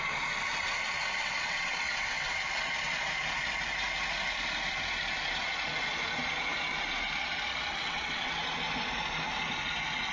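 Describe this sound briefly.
A DCC sound decoder in an OO gauge Class 47 diesel model plays a steady diesel engine running sound through its small speaker as the loco moves.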